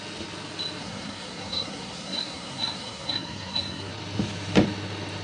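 Touch controls of an induction hob beeping as the power level is tapped up: a row of about six short, high identical beeps. About four and a half seconds in come two sharp knocks, the second the loudest sound, and a steady low hum from the hob sets in and keeps going.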